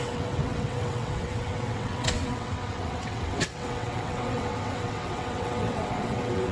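Two pistol shots from a Canik TP9 Rival 9 mm, about a second and a half apart, each a short sharp crack over a steady background noise.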